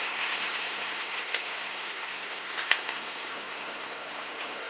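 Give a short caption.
Sliced onions, green chillies and curry leaves sizzling in hot oil in a pan, with a metal spatula scraping and clicking against the pan as they are stirred.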